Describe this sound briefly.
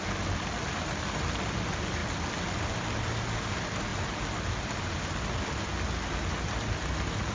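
Heavy rain pouring onto a flooded asphalt street, a steady dense hiss of drops splashing into standing water.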